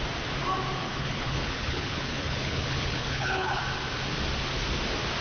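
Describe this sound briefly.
Steady rush of flowing water in an indoor water-park hall, growing slowly louder toward the top of a water slide.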